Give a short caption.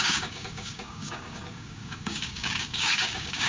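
Sandpaper rubbed by hand back and forth over a carved wooden walking stick, in several spells of fast, even scratchy strokes with short pauses between them.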